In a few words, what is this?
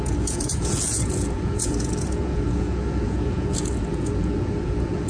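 surgical instruments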